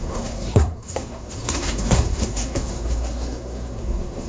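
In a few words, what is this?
ball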